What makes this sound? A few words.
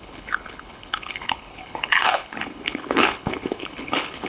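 chewing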